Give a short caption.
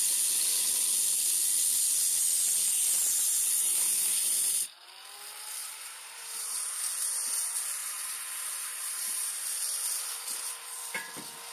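Handheld angle grinder spinning up and grinding into square steel tubing, a steady high whine with a hard grinding hiss.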